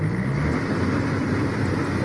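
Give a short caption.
Yanmar rice combine harvester's diesel engine running steadily.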